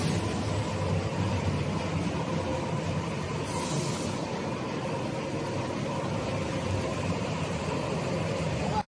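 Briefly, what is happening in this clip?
Pulp-moulding factory machinery running with a steady hum over a low rumble, broken by a few short hisses of released air at irregular intervals.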